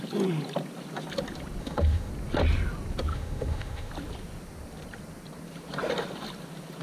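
Knocks and water sloshing against a plastic kayak hull as a fish is netted alongside; the loudest is a sharp knock about two and a half seconds in, with a smaller one just before it.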